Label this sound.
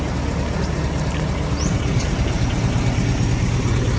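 truck engine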